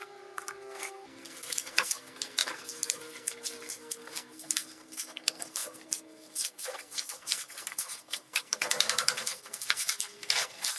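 Sharp clicks, knocks and cracking as a cured resin-and-walnut blank is pried loose from a plastic casting mold with a hand tool. The clicks come thick and fast a little before the end, and a faint steady hum of several tones sits under the first half.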